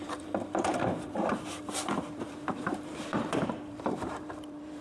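Irregular knocks, clicks and scraping of a plastic windscreen-washer reservoir being pushed and worked into its mounting against the car's body panel. The knocks thin out about four seconds in, over a faint steady hum.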